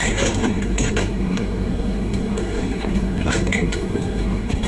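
Scattered light clicks and clatters of dishware being handled for steaming, a few near the start and a short cluster about three and a half seconds in, over a steady low hum.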